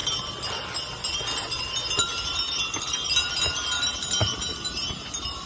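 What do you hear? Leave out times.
Wind chimes tinkling continuously, many high thin ringing tones overlapping, with a few faint knocks.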